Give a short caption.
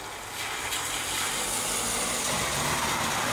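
A car driving past on the wet street.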